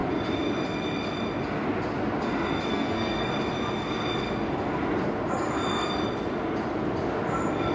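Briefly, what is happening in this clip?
Class 390 Pendolino electric train passing at speed.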